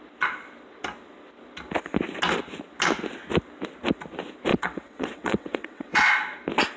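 Spatula chopping and tapping against a nonstick frying pan while breaking up cooked ground beef: irregular knocks, quicker in the middle, with one louder scraping hit about five and a half seconds in.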